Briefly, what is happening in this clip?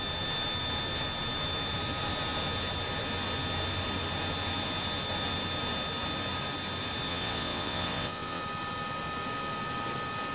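CH-47F Chinook tandem-rotor helicopter's twin turboshaft engines and rotors running on the ground: a loud, steady rush of rotor and engine noise with several steady high whining tones.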